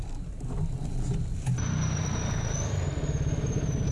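Motorcycle engine running at idle with an even, pulsing exhaust beat. The sound changes abruptly about one and a half seconds in, after which a thin high whine is also heard.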